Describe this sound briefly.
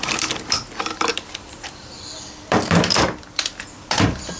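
Ratchet wrench clicking in several quick strokes as it turns the forcing screw of a three-jaw gear puller, drawing a coupling hub off the crankshaft of a Kawasaki KF100 engine.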